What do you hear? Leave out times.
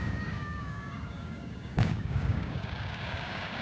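Aerial firework shells at a display.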